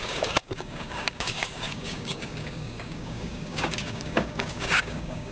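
Scattered clicks, knocks and rustling from a person moving about with the camera in hand, over a faint low hum.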